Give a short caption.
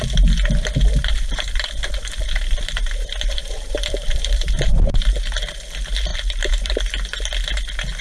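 Muffled underwater sound picked up through a waterproof camera housing: a steady low rumble of water moving past.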